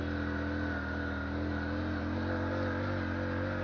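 Hero HF Deluxe motorcycle's small single-cylinder four-stroke engine running steadily as the bike is ridden through sand, its pitch dipping slightly about halfway through.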